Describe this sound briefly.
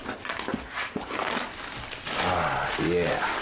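Hands handling a cardboard product box.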